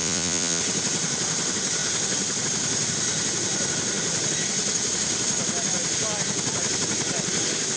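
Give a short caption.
Boeing CH-47 Chinook tandem-rotor helicopter running with its rotors turning, the rapid rotor chop under a high, steady turbine whine.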